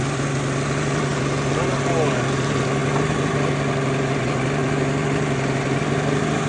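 Boat's outboard motor idling steadily, a constant low drone.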